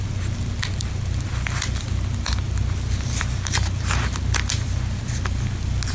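Pokémon trading cards being flipped through by hand: faint, irregular sharp clicks and soft rustles as the card edges snap past one another, about one every second.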